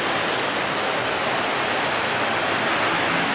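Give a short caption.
Model trains running on the layout's track.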